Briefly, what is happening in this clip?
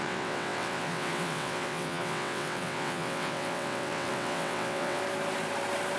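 Boat engine running steadily under way, a constant hum under a strong rush of water and wind noise.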